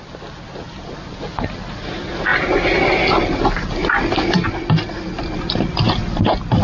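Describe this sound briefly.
Plastic spatula scraping and pressing cooked tomato pulp through a plastic sieve set on an enamel pot.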